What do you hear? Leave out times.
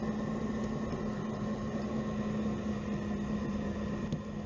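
CAT 235 excavator running steadily at working load with a constant engine-and-hydraulics hum.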